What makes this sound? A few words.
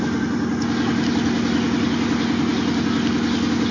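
hum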